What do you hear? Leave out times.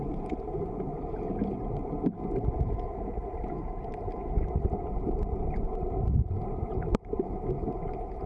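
Underwater sound picked up by a submerged camera: a continuous low, muffled rumble with a steady drone of several held tones, and a few sharp clicks.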